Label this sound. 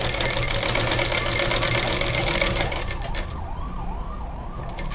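sewing machine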